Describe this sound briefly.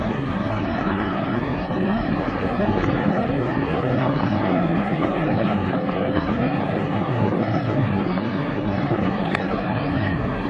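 The steady rush of water pouring over Niagara Falls, an even, unbroken noise that holds at one level.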